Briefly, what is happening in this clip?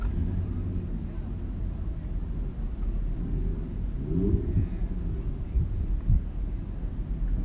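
Drag-race cars, a Chevrolet Camaro and a Chevelle, making a full-throttle pass.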